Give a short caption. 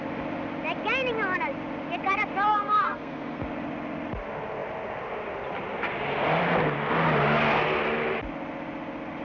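A fistfight on an old film soundtrack.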